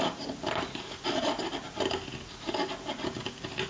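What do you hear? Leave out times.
Steel reamer blade scraping around the inside rim of a freshly cut copper tube, deburring the cut end in many short, irregular scrapes.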